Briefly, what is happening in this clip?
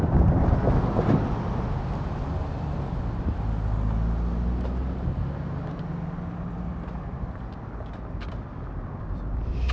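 Road traffic.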